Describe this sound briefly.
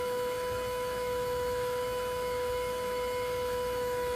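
Small electric motor of a Bohning arrow cresting machine running steadily as it turns the arrow shaft: a constant hum with a steady whine.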